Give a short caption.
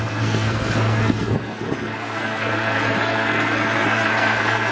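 A 60-horsepower outboard motor runs at a steady cruising speed, pushing a small open boat, with a constant hum. Water rushes past the hull and wind buffets the microphone.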